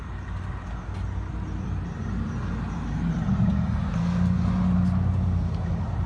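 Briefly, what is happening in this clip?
Motor vehicle noise.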